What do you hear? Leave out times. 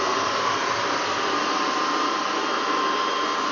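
SwitchBot K10+ Pro mini robot vacuum running, a steady whirring rush of its suction fan with a thin whine held on top.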